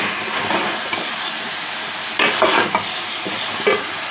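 A spoon stirring diced potatoes into minced meat and peas frying in ghee in a pot, over a steady sizzle. A few sharp scrapes against the pot come at the start, about two seconds in, and again near the end.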